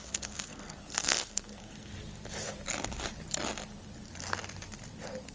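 Close-miked biting and chewing of a crisp pastry with a curd (tvorog) filling: a series of crunches, loudest about a second in.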